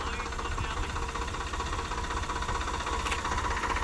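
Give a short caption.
Engine running steadily at idle, with a low rumble and a faint steady hum; tractors are the engines in view.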